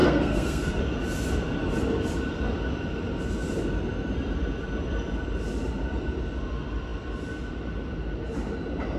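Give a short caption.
New York City subway Z train pulling out of the station past the platform: a heavy rumble under a steady high whine, with a few sharp clacks of wheels over the rail joints, fading as the train runs off down the tunnel.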